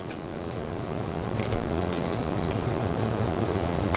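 Steady hiss of a commercial kitchen, with the stock pan and wood grill cooking under the ventilation, and a few light clicks as clam shells go into the pan.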